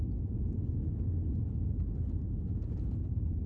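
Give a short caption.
Jet airliner landing, heard inside the cabin: a steady engine rumble with a faint hum.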